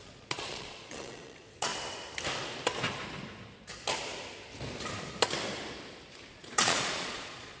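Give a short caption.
Badminton rackets striking a shuttlecock in a doubles rally.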